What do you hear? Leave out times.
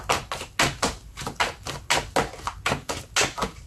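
A tarot deck being shuffled by hand.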